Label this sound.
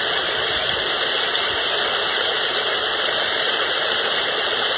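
weir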